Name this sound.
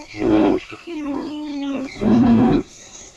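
rhinoceros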